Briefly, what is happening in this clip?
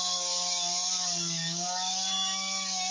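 Petrol chainsaw running at high revs, cutting into the base of a tree trunk. Its engine pitch drops sharply and climbs back up several times.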